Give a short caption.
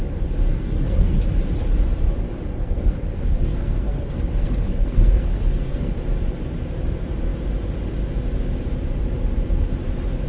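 Steady road noise inside a moving car's cabin: tyres rolling on the pavement and the engine running at cruising speed.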